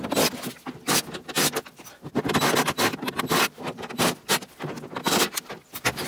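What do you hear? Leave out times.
Cordless drill-driver backing screws out of a CRT television's plastic back cover, mixed with irregular knocks and scrapes of the plastic casing being handled.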